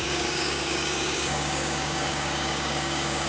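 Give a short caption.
Diesel-engined street sweeper running steadily: an even engine drone with a few held tones under a broad hiss.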